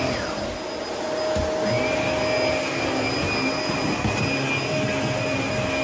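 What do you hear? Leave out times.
Upright bagless vacuum cleaner running steadily as it is pushed over a rug and onto bare floor.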